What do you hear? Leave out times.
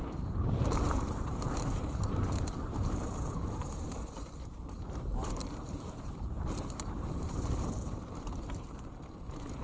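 Mountain bike running fast down a dirt trail: a continuous muffled rumble of tyres on dirt, broken by frequent knocks and rattles from the bike over bumps.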